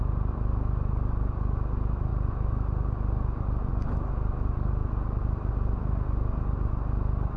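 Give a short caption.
Steady drone of an OKA four-wheel-drive truck driving at low speed on a dirt road, heard from inside the cab: engine and tyre rumble.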